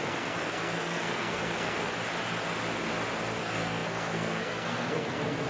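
Large radio-controlled Vario CH-47 Chinook scale model helicopter flying, its tandem rotors giving a steady rotor noise with a low hum underneath.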